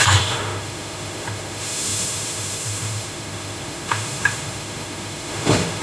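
A brush scrubbing a circuit board in rapid strokes, stopping about half a second in. Then low hiss with a few faint ticks and a soft knock about five and a half seconds in, while a soldering iron touches up the joints.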